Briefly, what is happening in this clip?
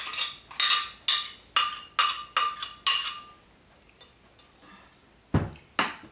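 A metal spoon clinking and scraping against a glass blender jar as ground bitter melon paste is scooped out.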